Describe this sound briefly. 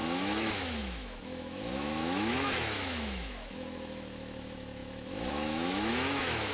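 Can-Am X3 MAX's turbocharged three-cylinder engine idling steadily through its EVO Shocker electric cutout exhaust with the cutout closed, giving the stock sound.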